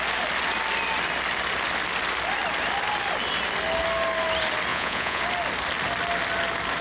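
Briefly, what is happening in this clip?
A concert audience applauding steadily, with scattered cheers.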